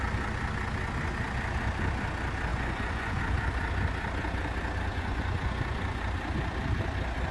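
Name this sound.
truck engine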